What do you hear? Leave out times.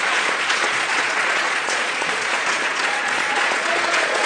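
Audience applauding.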